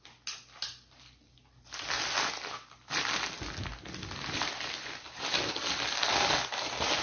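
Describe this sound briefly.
Plastic poly mailer bag crinkling and rustling as it is torn open and a boxed item is pulled out of it.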